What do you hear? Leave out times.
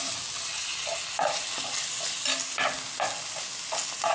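Metal spoon stirring ground beef in a glazed clay cazuela, with irregular scrapes and clinks against the pot. A faint steady sizzle from the meat cooking over low heat runs underneath.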